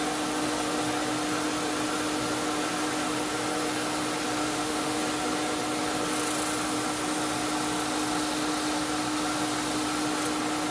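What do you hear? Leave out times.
Shop vacuum running at a suction nozzle beside a drill press whose plug cutter is boring wooden plugs: a constant hum with a rushing of air, steady throughout.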